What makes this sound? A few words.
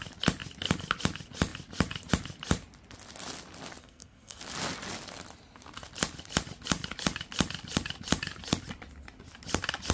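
hand pump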